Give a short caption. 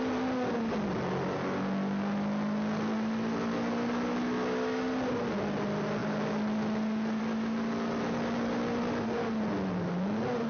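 Race car engine heard from inside the stripped, roll-caged cabin, running hard through a lap.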